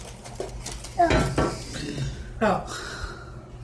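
Two short excited exclamations, about a second in and again near the three-second mark, over light clinking of dishes and cutlery on a table.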